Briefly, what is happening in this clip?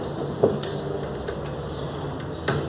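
Hand tools clicking and knocking against metal while a rubber hose is worked off a car engine.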